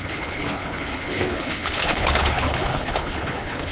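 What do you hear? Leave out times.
Domestic pigeons cooing in a loft.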